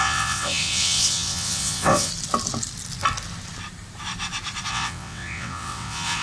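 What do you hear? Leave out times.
Fat sizzling in a nonstick frying pan as a slice of bread is laid in and toasted.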